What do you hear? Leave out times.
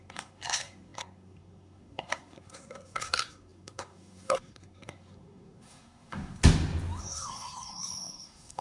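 A run of small clicks and knocks as plastic supplement bottles are handled on a hard tabletop.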